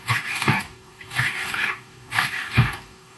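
Knife chopping fresh dill finely on a wooden cutting board: a series of short, uneven strokes of the blade on the board.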